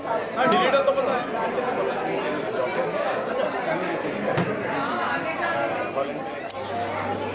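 Chatter of many guests talking at once in a large hall, the overlapping voices indistinct. A steady low hum comes in near the end.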